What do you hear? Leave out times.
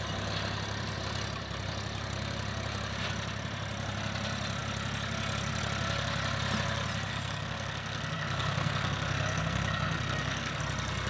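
Massey Ferguson 1035 DI tractor's three-cylinder diesel engine running steadily under load as it pulls a disc harrow through dry soil.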